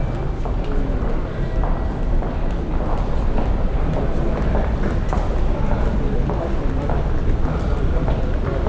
yokohama, walk way to sakuragi subway station
On the walk way to the sakuragi subway station. An automatic japanese voice, the sound of the moving staircase a regular beeping warning sign and passengers
international city scapes - topographic field recordings and social ambiences
30 June 2011